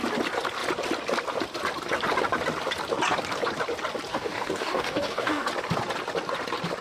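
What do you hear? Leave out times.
Herd of pigs eating wet feed from troughs: dense, continuous slurping and chomping.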